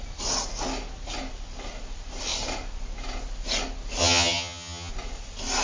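A spatula scraping and stirring a dry mix of grated coconut and semolina as it roasts in an aluminium kadai, in uneven strokes about once or twice a second. A steady low rumble from the gas burner runs underneath.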